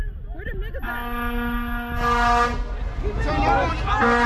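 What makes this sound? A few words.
car horn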